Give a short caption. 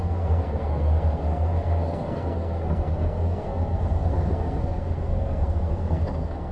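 Heavy diesel earthmoving machinery working: a steady deep engine rumble with a rougher noisy layer above it, unbroken throughout.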